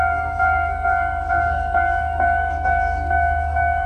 秀林鄉景美村, Hualien County - Train traveling through
At level crossing, Birds, Train traveling through, The weather is very hot
Zoom H2n MS+XY
Hualien County, Taiwan, 27 August 2014